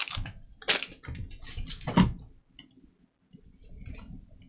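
Trading cards and their pack wrappers being handled on a table: a few short, sharp clicks and rustles, the loudest near the start and around one and two seconds in, with fainter ones near the end.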